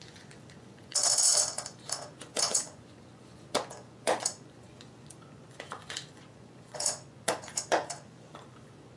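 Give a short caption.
Metal pliers clinking and scraping against a ceramic cup as the stars and composition of a fireworks aerial shell are picked out into it: irregular sharp clicks.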